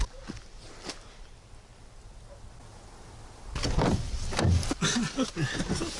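A few knocks or footsteps. About three and a half seconds in, a car door is opened, then rustling and knocks as someone climbs into the seat.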